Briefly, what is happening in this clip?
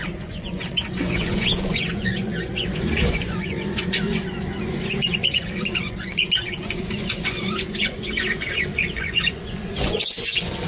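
Budgerigars chirping in short, scattered high twitters while they feed at a corn cob, with a few louder rustles among them.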